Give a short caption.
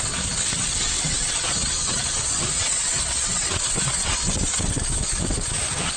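Stick arc welding on stainless steel: the electrode's arc crackling and sizzling steadily without a break.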